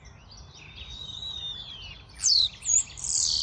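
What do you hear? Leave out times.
Birds chirping and calling throughout, many short, high chirps over a low, steady background noise.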